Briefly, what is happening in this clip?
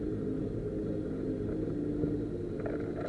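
4x4's engine running steadily at low revs while driving slowly along a rough unsurfaced lane, heard inside the cab.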